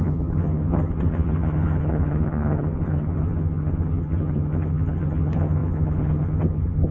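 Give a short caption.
Steady rumbling noise from an e-bike riding along a snow-covered road: wind buffeting the microphone over the knobby tyres rolling on packed snow.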